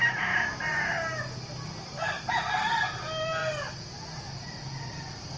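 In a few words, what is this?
rooster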